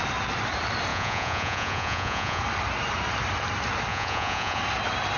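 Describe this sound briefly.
Steady, even hiss-like background noise with no distinct events.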